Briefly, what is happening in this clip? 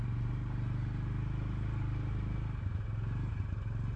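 Motorcycle engine running steadily while riding along a road.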